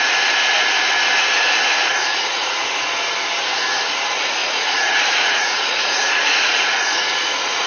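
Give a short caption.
Handheld craft heat gun blowing steadily to dry a fresh coat of spray Mod Podge on a canvas.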